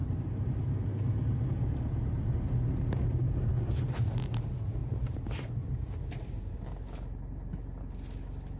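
Car engine and road rumble heard from inside the cabin while driving, a steady low drone that eases off and grows quieter in the second half.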